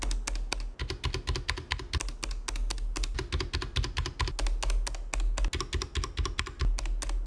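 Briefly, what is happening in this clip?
Typing on a mechanical keyboard with tactile brown-type switches.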